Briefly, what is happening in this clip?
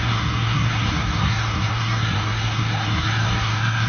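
Bull Challenger CH76 backhoe loader's Kirloskar diesel engine running at a steady speed under load as the front bucket pushes soil, a constant low drone.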